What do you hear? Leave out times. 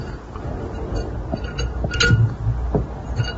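Scattered faint metal clinks and clicks as a steel auger extension bar and its hitch pin and R-clip are handled.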